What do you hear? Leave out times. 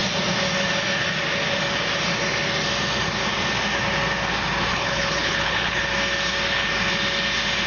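An A-10 Thunderbolt II's two General Electric TF34 turbofan engines running at taxi power: a steady jet rush with a high whine.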